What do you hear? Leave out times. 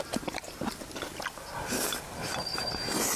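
Close eating sounds: two people chewing and smacking mouthfuls of rice and spicy boiled fish, with short clicks of wooden chopsticks against porcelain bowls.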